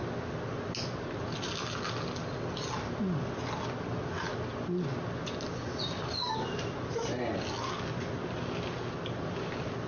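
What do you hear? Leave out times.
Close-up eating sounds of fried chicken: crisp crunching, chewing and lip smacks, with sharp clicks scattered throughout and a few louder snaps, over a steady low hum.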